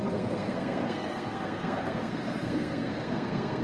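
Many voices mixed together, echoing in a large domed stadium over a steady background roar.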